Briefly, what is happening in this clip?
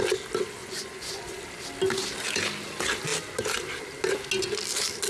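Pounded yellow spice paste frying in oil in a steel pot.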